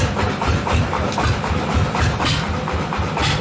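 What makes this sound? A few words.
engine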